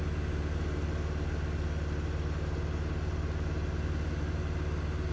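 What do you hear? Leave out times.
Robin DR400 light aircraft's piston engine and propeller running steadily in level flight, heard from inside the cockpit: an unchanging loud drone with a constant low hum.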